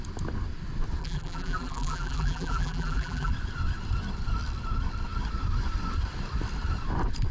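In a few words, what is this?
footsteps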